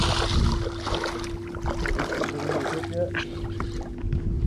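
A hooked trout thrashing and splashing at the water's surface in about the first second, then smaller splashes and knocks over a low wind rumble and a steady faint hum.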